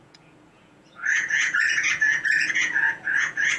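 Birds chirping in a quick, continuous run of short notes, starting about a second in.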